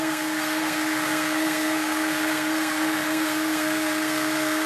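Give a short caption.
Optimum 9200A high-speed blender motor running steadily with a constant whine, blending a thick green vegetable smoothie.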